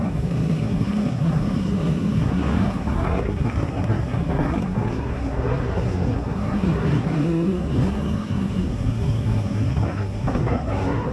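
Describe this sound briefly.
Aprilia sport motorcycle engine pulling away and accelerating through the gears.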